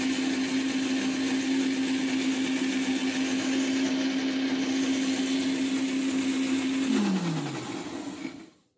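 Electric mixer grinder with a steel jar running steadily at a loud, even pitch as it blends milk and oil into mayonnaise. About seven seconds in it is switched off, and its pitch slides down as the motor winds to a stop.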